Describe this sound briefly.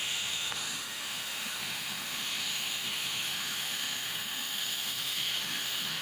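Eurocopter EC135 twin-turbine helicopter running on the ground with its rotor turning before lift-off.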